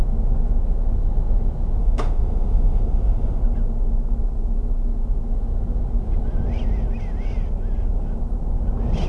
storm through slightly open window